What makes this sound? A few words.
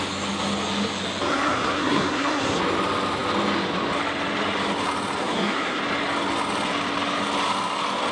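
factory machinery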